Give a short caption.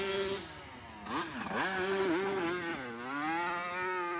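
Sport ATV engines at full throttle on a hillclimb, revving up and down as the quads launch and climb loose dirt.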